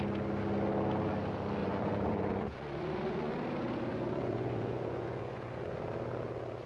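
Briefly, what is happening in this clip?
Propeller airplane's piston engine droning steadily in flight, its pitch slowly shifting.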